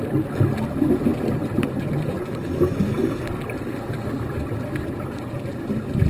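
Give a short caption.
Scuba diver's regulator exhalations heard underwater.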